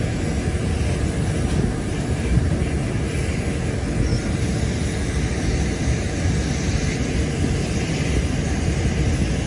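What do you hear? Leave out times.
Jet engines of a twin-engine Airbus A330 military transport running close by: a loud, steady rushing noise that starts abruptly just after a brief, quieter cabin hum.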